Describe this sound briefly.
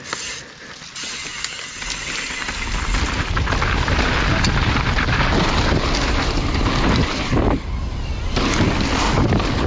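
Wind rushing over the microphone and the mountain bike's tyres rumbling and rattling over a dirt trail on a fast downhill descent.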